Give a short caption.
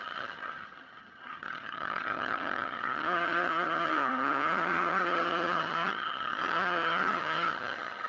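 Yamaha YZ125 two-stroke motocross bike engine racing, its pitch repeatedly rising and falling as the throttle is worked.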